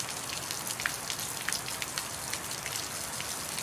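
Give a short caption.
Television static: a steady hiss with scattered crackles and pops.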